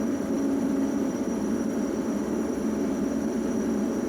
Holz, Germany - disappeared - Water pumps
Despite the Google image this village no longer exists. All that remains are small mounds of yellow earth waiting to be eaten up as part of the huge Garzweiler opencast brown coal mine. Lines of water pumps dot the landscape to dry the soil and make it easier for the machines to excavate. This is the sound of 3 of them.
Jüchen, Germany